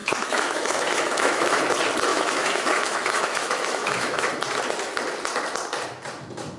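Applause from an audience and the cast: many hands clapping, starting just after the start and dying away near the end.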